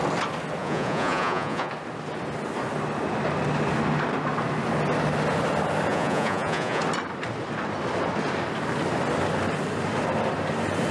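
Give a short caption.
Kiesel KMC 400 long-front demolition excavator (Hitachi ZX350-based) running steadily, its diesel engine and hydraulics under load.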